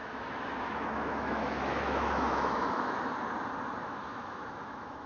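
A car passing on the road: tyre and engine noise swells to a peak about two seconds in, then fades away.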